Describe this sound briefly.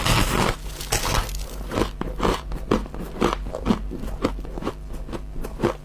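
A person biting into and chewing packed humidifier frost: a long run of crisp crunches, some much louder than others.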